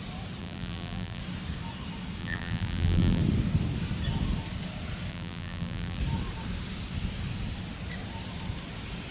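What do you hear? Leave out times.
Woodland ambience.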